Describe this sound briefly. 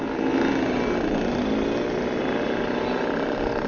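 Two-stroke motorcycle engines revving and accelerating as a group rides off, including the rider's own Yamaha RX-King single-cylinder two-stroke; the engine pitch rises and falls with throttle and gear changes.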